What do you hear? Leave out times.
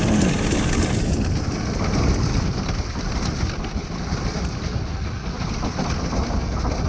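Dirt bike engine running under load while the bike is ridden along a dirt trail.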